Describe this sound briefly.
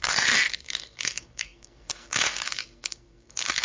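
Dried clay coating on squishy toy food cracking and crumbling as fingers squeeze and press it, in about five bursts of crisp crackling and snapping with short pauses between.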